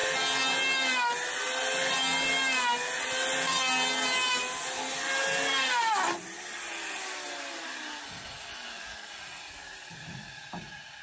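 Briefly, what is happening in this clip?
Electric hand planer running and shaving a wooden plank, its motor pitch dipping and recovering with each pass.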